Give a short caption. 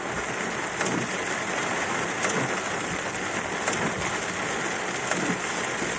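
Hail and heavy rain hitting a car's roof and windshield, heard from inside the car: a dense hiss full of sharp ticks from individual stones striking.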